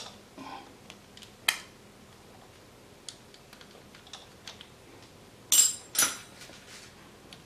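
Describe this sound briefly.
Hand socket ratchet clicking as it is worked on a cylinder base nut of a Yamaha TDR250's two-stroke twin engine. A few scattered clicks come first.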